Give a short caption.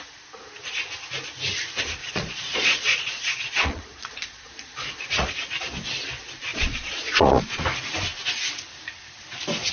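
A silicone pastry brush dipped in beaten egg and brushed over thin rolled dough circles: soft wet brushing and dabbing with small clicks of the brush against the dish.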